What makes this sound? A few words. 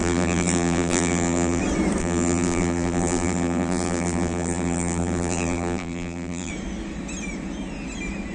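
train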